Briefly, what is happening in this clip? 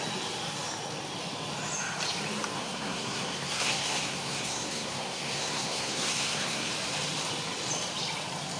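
Forest ambience: a steady outdoor background hiss with scattered short, high bird chirps.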